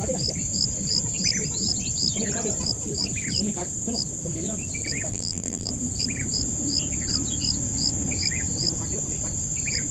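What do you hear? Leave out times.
Insects chirping, typical of crickets: a steady high trill with an even, fast pulse over a low background rumble.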